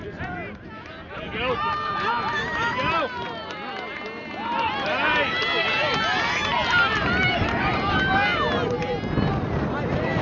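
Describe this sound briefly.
Many voices shouting and calling out across a lacrosse field during live play.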